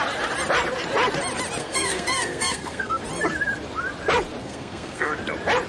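A dog whimpering and yipping: a quick run of short, high, rising-and-falling cries about two seconds in, and a few more scattered cries after, over background crowd noise.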